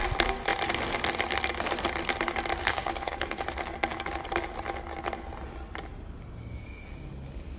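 A screw cap spinning loose on a glass bottle's threads after being kicked: a fast run of small clicks over a faint ringing tone, dying away about six seconds in.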